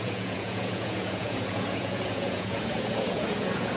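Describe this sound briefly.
Steady heavy rain pouring down, an even rushing hiss, with a steady low hum underneath.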